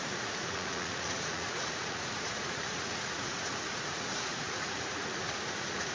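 Yarn winding machine running steadily, an even whirring hiss with a faint hum, as it unravels defective knitted sweater fabric and winds the yarn onto spools.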